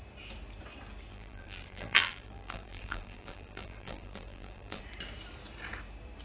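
Wire balloon whisk stirring thick cake batter in a ceramic bowl: soft scraping and light clinks of the wires against the bowl, with one sharper knock about two seconds in.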